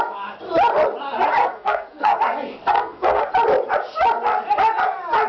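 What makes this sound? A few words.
dog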